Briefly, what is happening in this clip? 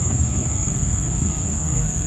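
Small boat's outboard motor idling, a steady low rumble, with a steady high-pitched whine over it.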